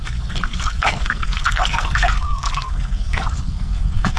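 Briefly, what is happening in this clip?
Water splashing and trickling in irregular small splashes, the kind made by a hooked tilapia being brought in and landed.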